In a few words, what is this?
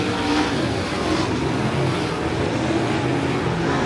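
race car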